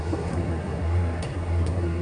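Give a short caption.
Spoon and pan clinking and scraping against a steel pot as cooked chicken and vegetables are tipped onto boiled rice: a few scattered knocks.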